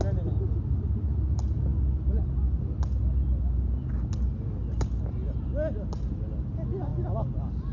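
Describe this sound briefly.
A cane ball being kicked back and forth over a net.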